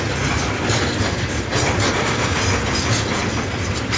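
Heavy mixed freight train of open wagons and tank cars rolling past, its wheels clicking over rail joints every second or so over a steady rumble.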